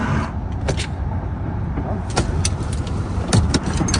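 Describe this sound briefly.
Keys rattling at the ignition and a few sharp clicks as a diesel Mercedes Sprinter van is tried again after a battery boost, with no engine cranking. It gives just a click and nothing more, which the owner and the tow operator take for a failed starter.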